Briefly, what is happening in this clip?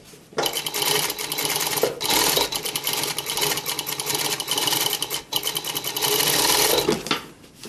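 Brother GS2700 home sewing machine stitching in several runs, its needle going fast and evenly, stopping briefly a few times between runs.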